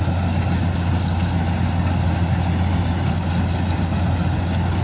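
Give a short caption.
Kubota DC-95 combine harvester's diesel engine running steadily under load as it harvests rice, with a deep, even hum.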